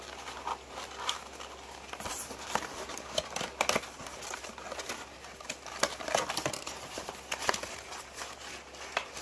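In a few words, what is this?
cardboard box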